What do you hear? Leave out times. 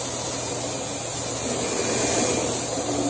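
Sharp Super Charged Twin Energy upright vacuum cleaner. A few clicks come first.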